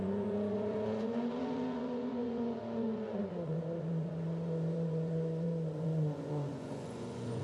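Dodge Ram's Cummins diesel engine running at full throttle under a pulling sled, its pitch rising about a second in, then dropping about three seconds in and holding lower as the sled loads it down, with the turbocharger whistling high above it.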